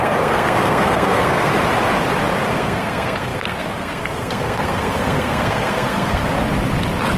At the seaside, Sound of the waves, Very hot weather
Zoom H2n MS+ XY